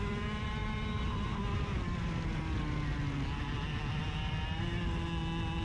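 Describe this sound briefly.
IAME KA100 100cc two-stroke kart engine at racing speed, heard onboard.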